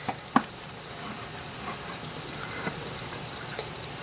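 Light clicks and taps of plastic LEGO bricks as an assembled brick-built jewellery box is handled and turned on a table. There are two sharper clicks within the first second, then a few faint ticks.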